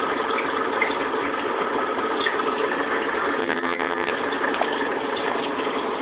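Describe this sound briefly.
Steady bubbling and trickling of aquarium water from a filter, with small pops now and then.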